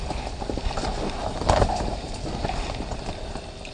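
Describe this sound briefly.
Handling noise as a small sunfish is pulled up through the ice hole and swung in.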